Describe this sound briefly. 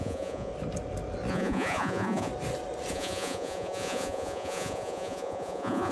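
A 1500 W power inverter running off a car battery gives a steady whine, its load a phone charger topping up a power bank.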